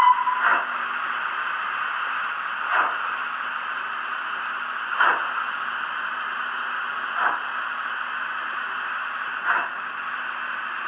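Sound-fitted OO gauge model of an LNER B1 steam locomotive, its sound decoder's small speaker playing slow steam chuffs about every two seconds over a steady hiss as the model crawls along. A brief high whistle toot sounds at the very start.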